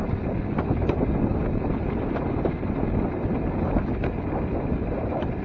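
Wind buffeting the microphone over the steady rumble of a small electric rail cart's steel wheels rolling along old track, with a few faint clicks.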